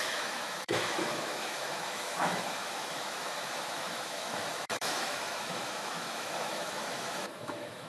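Steady background hiss from the narrator's microphone, with a faint click about a second in.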